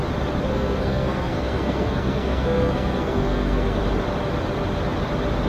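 River water rushing steadily over rapids and a waterfall.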